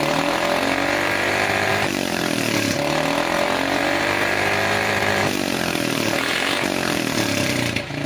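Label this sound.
motorcycle exhaust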